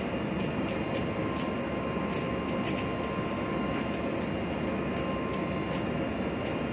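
Steady drone of a ship's machinery with a faint steady hum in it, overlaid by light irregular clicks, about two or three a second.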